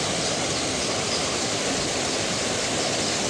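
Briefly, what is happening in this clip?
Steady rushing of water flowing in a concrete rice-field irrigation channel.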